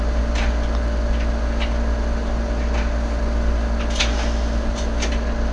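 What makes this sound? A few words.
touchscreen taps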